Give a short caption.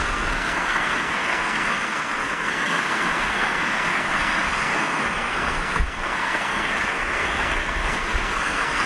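Whitewater rapids rushing steadily around a kayak, heard close up from the boat.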